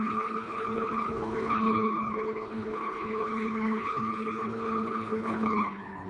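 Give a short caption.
Hyundai Genesis Coupe 2.0T's turbocharged four-cylinder, through a turboback exhaust with quad tips, held at steady revs while its rear tyres squeal continuously in a smoky donut drift.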